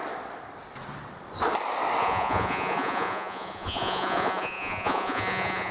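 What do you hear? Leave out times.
Squash rally: a hard rubber squash ball struck by rackets and thudding off the front and side walls again and again, each hit ringing in the enclosed court, with short squeaks that fit shoes on the wooden court floor.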